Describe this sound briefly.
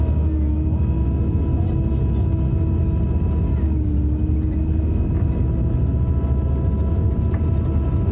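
Single-deck bus driving under power: a deep engine drone under a loud, hoover-like whine.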